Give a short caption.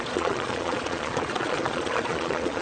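A small waterfall, a narrow stream of water pouring into a shallow pool, splashing and bubbling steadily.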